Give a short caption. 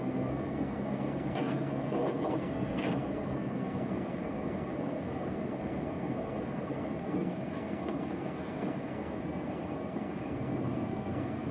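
UPS delivery truck's engine running with a steady drone as its tyres spin and churn through deep snow, over wind noise.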